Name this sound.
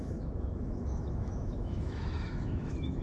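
fish splash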